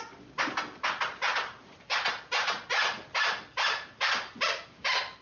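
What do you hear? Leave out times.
Golden retriever puppies crying out in a quick run of high yips.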